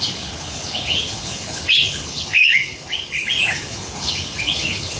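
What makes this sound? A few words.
bulbul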